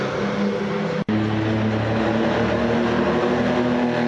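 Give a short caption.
Lamborghini Countach's V12 engine running hard at a steady pitch as the car drives round the circuit.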